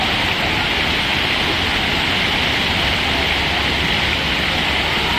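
Steady rush of falling and splashing water from water-park play features, an even hiss with no break.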